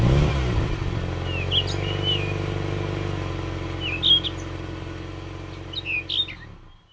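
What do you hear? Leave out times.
Birds chirping over a vehicle engine sound that revs up and down, settles to a steady hum and fades out.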